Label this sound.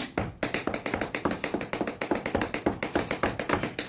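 tap shoes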